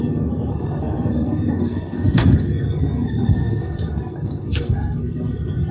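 Tabletop handling noises over a steady low hum: a knock about two seconds in, then a single sharp click near the end as a plastic disposable lighter is struck.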